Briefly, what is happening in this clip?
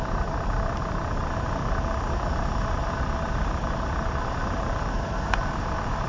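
Steady machinery drone with a faint constant hum, and a few light clicks.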